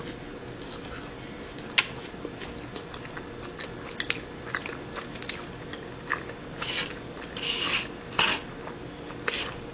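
Close mouth sounds of someone biting and chewing a warmed chocolate croissant: scattered soft clicks and crackles, with a few louder noisy bursts in the second half.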